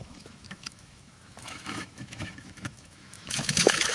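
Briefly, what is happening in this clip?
Water sloshing and splashing against a small fishing boat, with small knocks and splashes.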